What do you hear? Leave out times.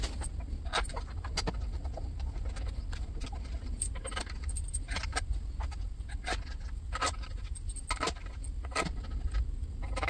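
Small steel bolts clicking against each other and against an aluminium transmission valve body as they are handled and set into its bolt holes. Scattered light metallic clicks.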